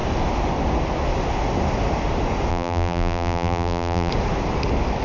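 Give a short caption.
Loud, steady rushing of a waterfall close by, with its spray and wind buffeting the microphone into a deep rumble.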